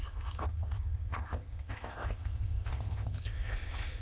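A few soft knocks and scuffs of someone moving about and handling the phone, over a low steady rumble. The rumble grows a little louder after about two seconds.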